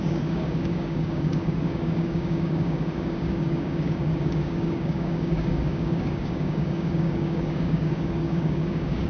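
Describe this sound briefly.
Steady cabin drone inside an Airbus A320 taxiing, from the engines at taxi power and the cabin air, a low hum holding two level tones.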